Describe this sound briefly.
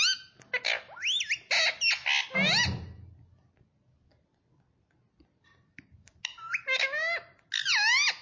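Indian ringneck parrot calling in two bouts of loud, wavering, warbling notes.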